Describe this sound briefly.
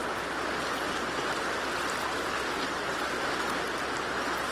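Steady rushing of a river's current.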